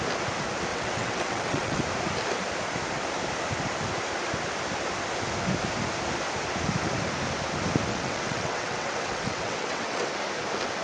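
Steady rush of a shallow river flowing over gravel and rocks, with uneven low wind buffeting on the microphone.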